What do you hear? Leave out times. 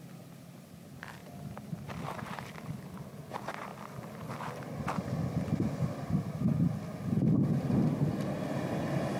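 Ford F-150 pickup truck driving across loose desert sand toward the microphone.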